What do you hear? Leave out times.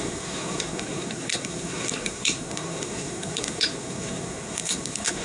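Light, irregular clicks and taps, about ten over the span, from hands handling paper and foam adhesive squares on a craft desk.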